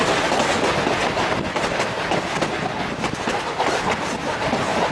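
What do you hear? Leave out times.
Narrow-gauge train coaches running along the track: a steady rush of running noise with frequent clicks of the wheels over the rail joints.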